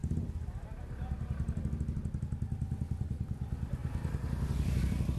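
Motorcycle engine running close by, a rapid, even exhaust beat that grows a little louder toward the end.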